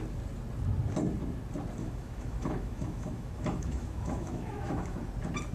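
Plastic CPR training manikin clicking under hand chest compressions: faint short clicks at a steady pace of about two a second, starting about half a second in.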